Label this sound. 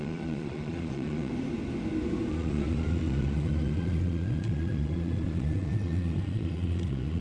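jet engine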